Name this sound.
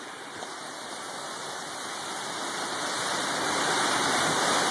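rain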